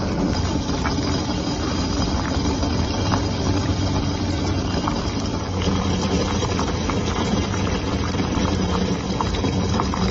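Saucepan of water with lemongrass and pandan leaves boiling on a gas burner: scattered bubbling and small pops over a steady low hum.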